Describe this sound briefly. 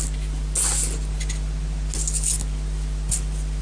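Thin wooden pieces of a ROBOTIME Owl Pen Holder puzzle kit being handled and fitted together: irregular faint clicks and taps, a dozen or so, with a few short scraping rustles.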